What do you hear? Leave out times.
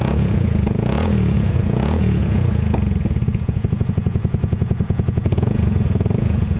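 Yamaha Mio Soulty scooter's single-cylinder four-stroke engine running loud through a Chicken Pipe V5 aftermarket exhaust with its silencer insert removed, so the pipe is open. A few clinks first.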